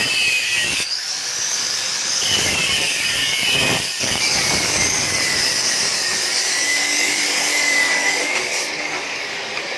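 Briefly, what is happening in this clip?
Angle grinder with a cutting disc slicing through the steel shell of a stock Yamaha Xeon exhaust muffler to open it up for hollowing.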